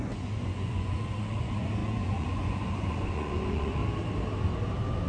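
Train running past at the station: a steady low rumble with a faint whine that slowly rises in pitch.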